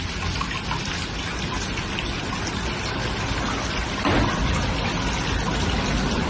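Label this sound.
rain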